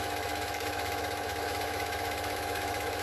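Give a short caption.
Super 8 film projector running steadily: an even mechanical whir with a constant hum and a fast, regular clatter of the film transport.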